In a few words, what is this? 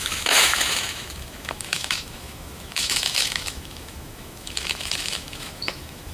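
dry twigs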